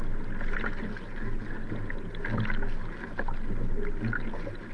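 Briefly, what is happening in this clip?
Sprint racing kayak (Nelo Vanquish) paddled hard: the paddle blades splash into the water stroke after stroke in a steady rhythm, over continuous rushing water.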